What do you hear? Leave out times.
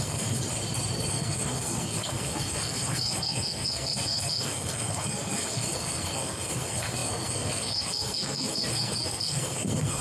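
Night insects calling.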